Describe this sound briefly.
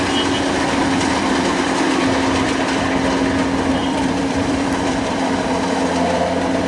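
Kubota combine harvester's diesel engine running steadily, a constant drone with several low hum tones.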